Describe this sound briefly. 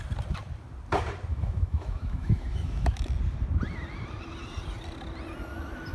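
Brushless electric motor of a 1/10 RC monster truck whining.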